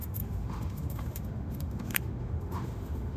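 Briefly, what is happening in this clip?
Squirrel eating peanuts, a run of crisp crunches and clicks as it cracks and chews the shells.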